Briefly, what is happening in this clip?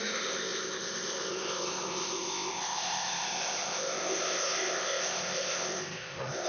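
Turbocharged Cummins diesel in a Dodge Ram pulling truck running flat out under the load of the sled, its pitch climbing slowly and holding.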